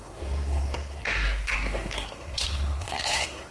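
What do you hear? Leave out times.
Close-miked mouth sounds of someone eating noodles with a corn fritter.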